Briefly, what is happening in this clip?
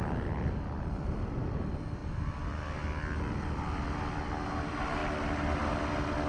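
Align T-Rex 600 electric RC helicopter flying overhead: the steady whine of its Scorpion brushless motor and rotor blades, in several even tones.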